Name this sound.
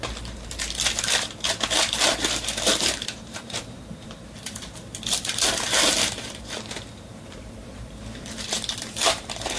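card pack wrapper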